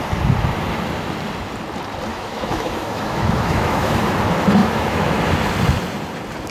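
Surf washing onto a sandy beach, a steady rush of noise that swells between about two and a half and five and a half seconds in, with wind buffeting the microphone in a few soft low thumps.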